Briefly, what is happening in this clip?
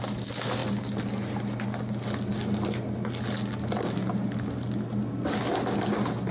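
Plastic bag crinkling and rustling in irregular bursts as it is handled around a birch branch, together with potting soil being scooped and poured into a bowl. A steady low hum runs underneath.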